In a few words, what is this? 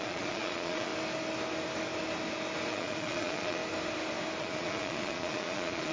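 grinding machine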